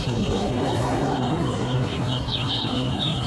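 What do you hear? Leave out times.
Caged towa-towa (chestnut-bellied seed finch) singing, a rapid string of short, high chirping notes, over steady outdoor background noise.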